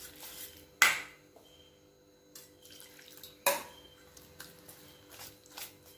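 Wire whisk beating a wet wheat-flour and egg batter in a stainless steel bowl, scraping and clicking against the sides. Two sharp clanks of the whisk on the steel bowl ring out, about a second in and again about three and a half seconds in.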